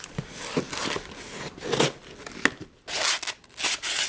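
A large folding knife blade slits the packing tape on a cardboard box and the cardboard is torn open, giving scratchy tearing and crinkling strokes. The loudest, brightest strokes come near the end.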